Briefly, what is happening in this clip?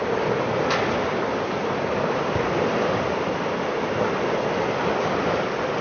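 Flood-swollen river, its fast muddy water rushing with a steady noise.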